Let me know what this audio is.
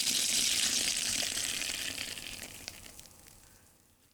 Sound effects > Objects / House appliances
Liquid Squeeze
Sound of me squeezing a half-open can.
ooze, container